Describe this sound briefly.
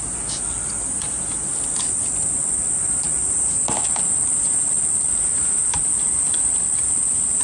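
A steady high-pitched insect drone, with irregular sharp clicks and ticks of a metal pick against the plastic intake manifold as hardened rubber port gaskets are pried out of it.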